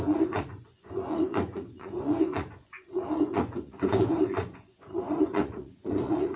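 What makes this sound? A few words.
washing machine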